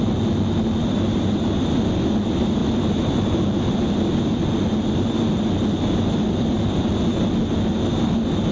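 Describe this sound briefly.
Small propeller airplane's engine running steadily in cruise, an even, unchanging drone mixed with wind noise.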